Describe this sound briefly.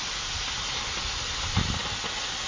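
Oxy-fuel cutting torch (gas axe) hissing steadily as it cuts through the steel plate of an excavator boom.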